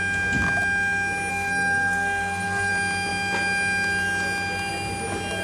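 Steady high-pitched whine with evenly spaced overtones over a low hum, from running machinery inside the Antonov An-225's cargo hold, with a few light knocks about a half and three and a half seconds in.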